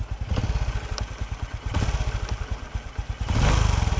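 Honda Future II's single-cylinder four-stroke engine idling with an even, quick beat, just repaired and running smooth and light. It grows louder for a moment near the end.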